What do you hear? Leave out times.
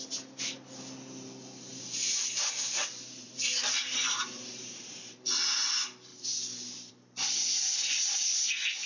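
Compressed air blowing out a freshly HeliCoiled bolt hole in an engine block, in repeated short hissing bursts.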